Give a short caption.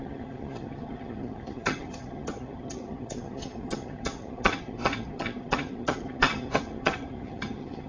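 Magnetic stirring hot plates running with a steady hum as stir bars swirl the nutrient agar liquid in the glass flasks.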